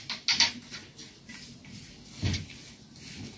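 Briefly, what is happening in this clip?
Steel reinforcing bars clinking and knocking as a hand rebar-bending bar is levered against them.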